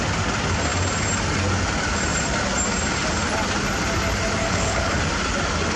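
A truck engine running steadily with a low rumble, and voices in the background.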